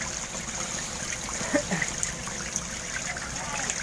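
Dense crowd of deshi magur (walking catfish) writhing in shallow water, making a continuous trickling with many small splashes.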